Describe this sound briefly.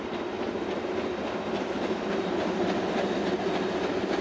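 NZR Ab class Pacific steam locomotive Ab 608.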